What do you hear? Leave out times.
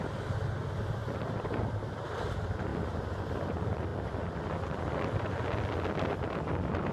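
Terex TBG640 horizontal grinder running under load, its engine a steady low drone beneath the dense crunching and cracking of stumps and logs being ground.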